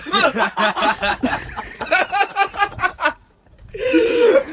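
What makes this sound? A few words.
laughter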